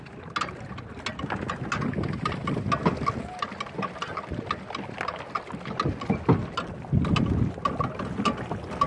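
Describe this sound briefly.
A pedal boat being pedalled on a lake: its pedal drive gives a steady run of rapid small clicks over the noise of wind and churning water, with heavier swells of sound now and then.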